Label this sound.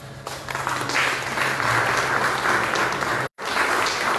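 applause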